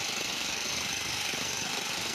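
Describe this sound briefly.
Pneumatic riveting hammer rattling rapidly and without a break against a steel wagon bogie frame, driving rivets for a riveted joint.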